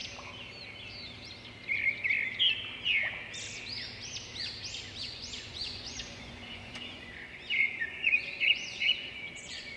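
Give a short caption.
Birds chirping and calling from the roadside forest.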